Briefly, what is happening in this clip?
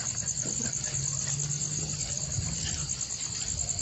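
Crickets chirring steadily in a high-pitched, finely pulsing chorus, over low rustling from walking and handling.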